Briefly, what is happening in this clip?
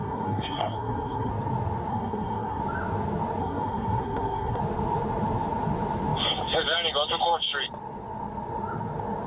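Police patrol car driving, its engine and road noise heard from inside the cabin as a steady rumble, with muffled, indistinct speech coming and going over it.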